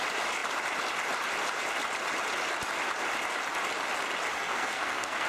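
A large audience applauding steadily: dense, sustained hand clapping from a packed auditorium.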